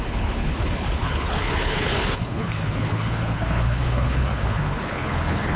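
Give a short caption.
Steady city-street traffic noise from cars driving past.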